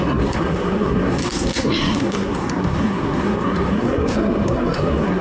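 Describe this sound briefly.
A few light plastic clicks and taps as small toy figures and Lego pieces are handled and set down on a hard floor, over a steady background hiss.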